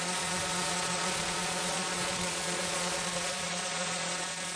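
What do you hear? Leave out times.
TBS Discovery quadcopter hovering.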